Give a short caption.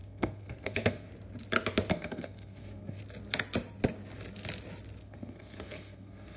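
Plastic wrapping being torn and crinkled off a cardboard box: irregular rips and crackles.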